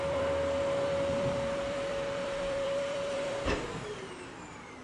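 A steady hum from an electric appliance's motor that is switched off with a click about two-thirds of the way in, then spins down in falling pitch.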